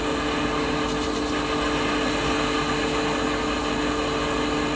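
Butane jet lighter burning with a steady hiss while it melts the ends of nylon paracord, with a faint low hum underneath.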